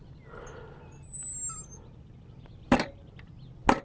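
Steady wind noise on the microphone, with a small bird chirping about a second in and two sharp clicks near the end.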